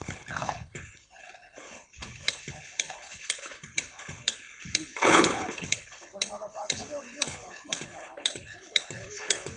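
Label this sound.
stones knocking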